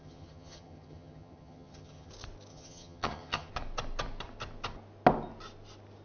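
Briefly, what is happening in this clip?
Kitchen baking-prep sounds: utensils and hands clinking and knocking against bowls, with stretches of scraping and of hands rubbing through a dry flour mix in a mixing bowl. A low steady hum sits underneath for the first part.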